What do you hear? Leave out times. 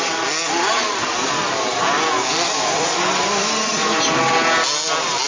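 Several radio-controlled 2WD racing buggies' motors whining, their pitch rising and falling over and over as the cars accelerate, brake and jump around the dirt track.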